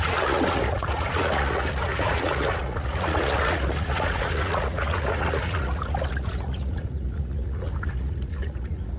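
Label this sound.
water splashing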